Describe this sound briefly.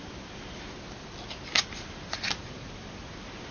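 Occult Tarot cards being flipped through one by one.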